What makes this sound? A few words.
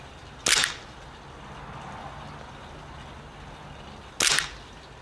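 airsoft pistol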